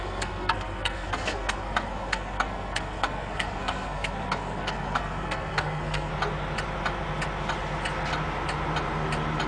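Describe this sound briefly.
Coach's Detroit Diesel Series 60 engine idling with a steady low drone, heard from the driver's area.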